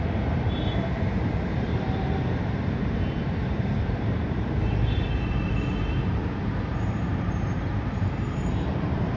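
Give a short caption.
Steady low rumbling background noise.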